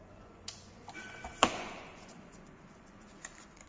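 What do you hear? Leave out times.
Hands handling small decorative roses and a polystyrene ball.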